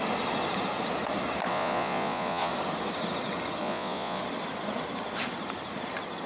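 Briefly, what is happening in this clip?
Rumble of a passing freight train fading steadily as it draws away.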